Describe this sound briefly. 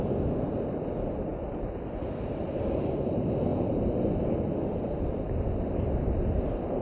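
Surf breaking and washing up close to the microphone.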